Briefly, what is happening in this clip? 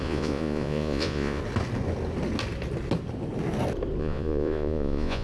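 Skateboard wheels rolling over stone paving tiles with a steady rough noise, broken by about six sharp clacks of the board striking the ground.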